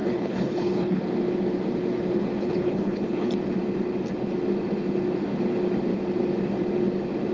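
Steady cabin noise inside an Airbus A320 waiting on the taxiway: the engines idling and the cabin air making an even hum with a steady low drone running through it.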